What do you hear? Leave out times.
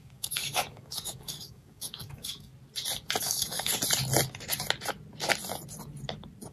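Plastic packaging of a Kinder Joy toy capsule crinkling and tearing in the fingers as it is opened, in several spells of dense crackling with short pauses between.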